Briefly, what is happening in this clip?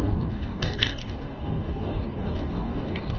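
Steady low rumble of a bicycle on the move picked up by a bike-mounted action camera, with scattered light clicks and rattles from the bike.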